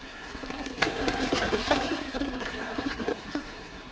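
Mountain bike rolling over a bumpy, leaf-covered dirt singletrack: tyre noise over dry leaves and dirt, with scattered knocks and rattles from the bumps and a steady low hum underneath.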